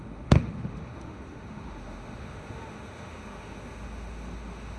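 A single aerial firework shell bursting, one loud sharp bang about half a second in with a short echo, then a steady quieter background.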